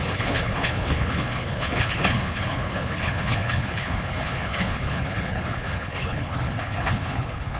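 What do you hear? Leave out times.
Broad-gauge passenger coaches' wheels clattering over rail joints and points as the train pulls away.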